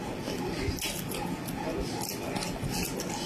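A person chewing a mouthful of pounded yam and soup, with short wet mouth clicks and smacks scattered through, the sharpest about half a second in.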